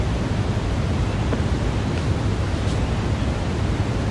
Soundscapes > Nature
Two forest birds intercommunicate from a distance close to a motorway on a hot humid summer afternoon just outside Dalstorp Sweden. Original field-recording.